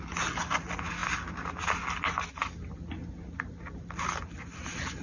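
Small planner stickers being peeled off a paper sticker sheet with metal tweezers: short papery rustles and scrapes, with a few light ticks and one sharp click a little over two seconds in.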